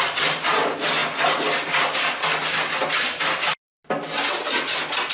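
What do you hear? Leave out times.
Small wooden-boat hand plane shaving the wooden strips of a kayak model's deck in rapid, repeated rasping strokes, fairing down the strips that were left thicker in places.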